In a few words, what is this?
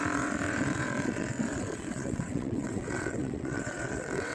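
excavator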